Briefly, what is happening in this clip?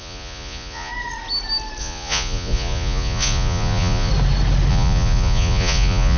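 Rural outdoor ambience fading in from silence: birds chirping again and again over a steady low rumble, with scattered sharp clicks.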